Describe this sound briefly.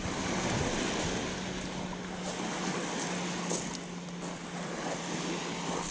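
River waves from boat wakes washing and breaking against a rocky gravel shore, with wind buffeting the microphone. A steady low hum runs underneath.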